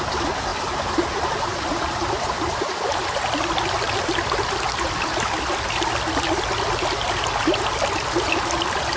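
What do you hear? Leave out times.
A small, shallow forest stream trickling and burbling over stones and pebbles as a steady rush of running water.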